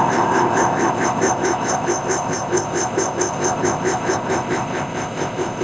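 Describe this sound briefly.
Milling machine spindle driving a disc-shaped slot cutter through the breech end of a steel rifle barrel, cutting the extractor slot.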